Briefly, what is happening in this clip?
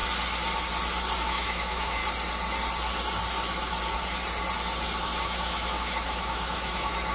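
Sandpaper hissing against a wooden pen blank spinning on a wood lathe's mandrel, with the lathe motor humming steadily underneath.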